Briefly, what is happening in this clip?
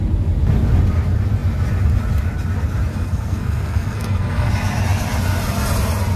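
Steady low drone of an intercity coach's engine and tyres at highway speed, heard from inside the cabin.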